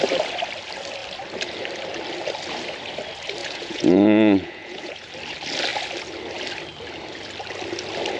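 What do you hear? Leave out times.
Bicycle tyres rolling through a shallow creek over a rock bed, with steady splashing and running water that rises and falls in surges.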